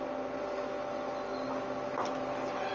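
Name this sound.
pry tool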